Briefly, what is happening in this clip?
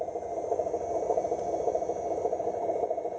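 Radio-controlled model vehicle working: a steady, fast rattling and scraping of its small motor and gears.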